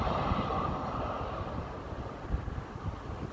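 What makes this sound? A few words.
tram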